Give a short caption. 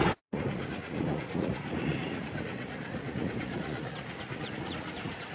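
A passenger train runs close by, coaches clattering over the track, with its diesel locomotives working under load.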